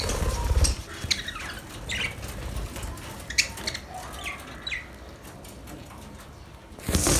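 Budgerigars in a flock: a flurry of wing flapping at the start and again near the end, with scattered short chirps in between.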